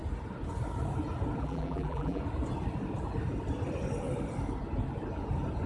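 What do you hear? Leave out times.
Steady low rumble of a car on the move, heard from inside the cabin.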